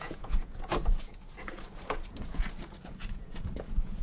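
A small dog scuffling around a sneaker it is playfully biting, with scattered knocks and scuffs of shoes on a stone floor.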